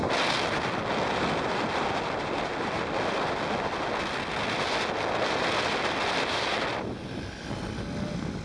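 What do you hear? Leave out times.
Moped scooter engines running under way, mixed with heavy wind rush on the microphone from riding.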